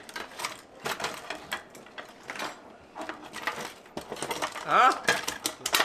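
Cutlery and kitchen utensils clinking and rattling as a hand rummages through a drawer of metal and plastic spoons, forks and tools. A short burst of voice about four and a half seconds in is the loudest moment.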